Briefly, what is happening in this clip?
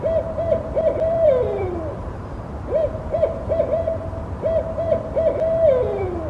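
Owl hooting: two bouts of quick hoots on one pitch, each ending in a falling, slurred note.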